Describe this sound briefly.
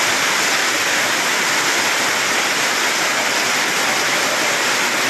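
Heavy rain falling hard on a corrugated sheet-metal roof and pouring off its edges, a steady, unbroken rush of water.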